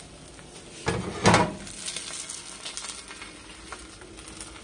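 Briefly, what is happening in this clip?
An egg frying in a thin film of oil in a nonstick aluminum skillet: a steady soft sizzle full of fine crackles.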